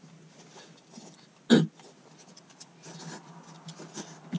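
Small clicks and scrapes of people eating from bowls with utensils, with one sharp knock a little under two seconds in and a softer one near the end.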